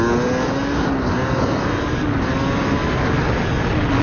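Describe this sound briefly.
Yamaha YZ250 two-stroke single-cylinder dirt bike engine under hard acceleration, its pitch climbing and dropping back at each upshift.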